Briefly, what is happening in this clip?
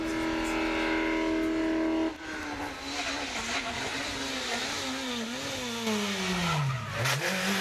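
Rally car engines revving hard on a tarmac stage, the pitch climbing and dropping with gear changes and braking.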